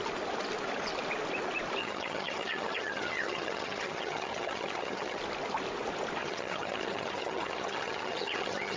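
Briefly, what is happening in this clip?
Shallow, rocky mountain river flowing steadily over stones, a constant rush of water. Birds call now and then over it.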